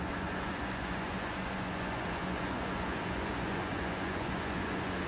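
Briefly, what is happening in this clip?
Ship's engine running, heard on deck: a steady low hum under a constant rushing noise.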